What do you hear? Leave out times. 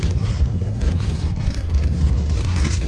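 Paper sandwich wrapper crinkling and rustling as it is opened, in short irregular crackles, over a steady low rumble of a moving vehicle.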